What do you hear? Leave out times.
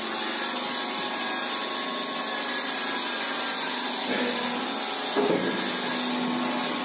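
Gaurav Machine Tools hydraulic fly ash brick press running, with a steady harsh hissing noise that starts suddenly.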